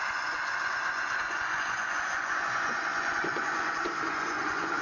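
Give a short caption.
Doehler & Haass sound decoder in a Fleischmann 0e model locomotive playing a recorded DR V 15 diesel shunter engine, running steadily as the model moves, heard through its tiny 9x16 mm speaker, which gives a thin sound with little bass.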